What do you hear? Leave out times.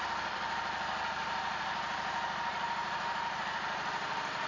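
Harley-Davidson Street 500's liquid-cooled 494 cc V-twin: two clicks at the controls.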